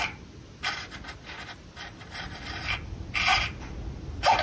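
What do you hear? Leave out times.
CHAServo LV06 sub-micro servo running on a fully charged single-cell LiPo (4.2 V), sweeping quickly back and forth.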